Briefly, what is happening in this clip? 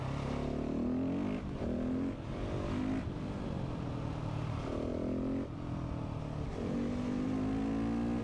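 KTM 690 SMC R's single-cylinder engine revving hard under acceleration, its pitch climbing and falling again and again, with brief sharp drops as the throttle closes or a gear is shifted.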